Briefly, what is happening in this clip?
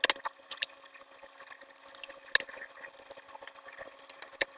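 Hands kneading a stiff flour dough in a steel bowl: irregular clicks, taps and light metallic clinks as knuckles and dough press and knock against the bowl.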